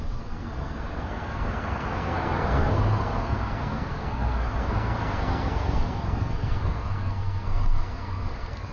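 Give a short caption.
Outdoor ambience.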